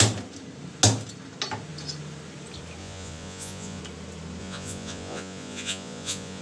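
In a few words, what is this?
cleaver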